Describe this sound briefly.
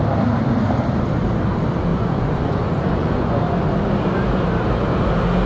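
Steady jet roar of a Boeing 777-300ER's two GE90-115B turbofans at climb power, heard from the ground as the airliner climbs away after takeoff.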